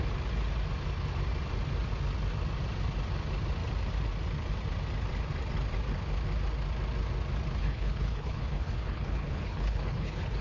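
Vintage farm tractor engines running in a slow parade, a steady low rumble that does not change.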